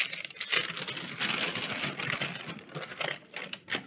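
Brown paper bag rustling and crackling as a rolled-up item is pushed down into it, a run of dry crinkles busiest in the middle.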